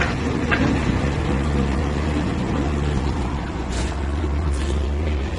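Boat's engine running steadily under way, a constant low drone, with a few brief hisses about half a second in and again around three and a half seconds in.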